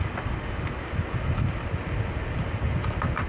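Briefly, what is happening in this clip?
Small screwdriver driving a screw into a laptop's drive caddy, making scattered light clicks and ticks.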